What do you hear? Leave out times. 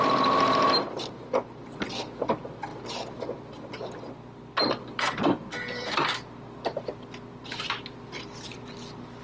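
Janome HD5050 computerized heavy-duty sewing machine stitching through backed vinyl, running steadily.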